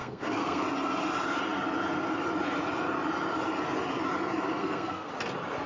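Steady hiss of a handheld gas torch flame heating the inside of a copper cauldron for tinning, with a cloth wad rubbing over the tinned metal.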